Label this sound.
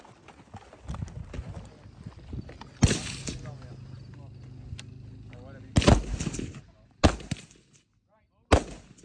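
rifle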